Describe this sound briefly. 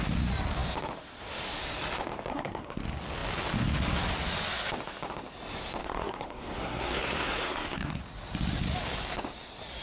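Fireworks display.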